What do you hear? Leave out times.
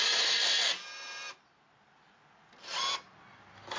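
Makita XGT PB002G 40V cordless portable band saw running at low speed (setting 2) with a worn blade, cutting thin-walled stainless steel tube with a steady, high metallic whine.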